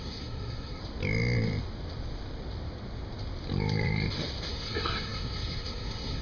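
Feral hogs calling: two drawn-out grunting calls, one about half a second in and one about three and a half seconds in, then a short, higher-pitched call just after the second.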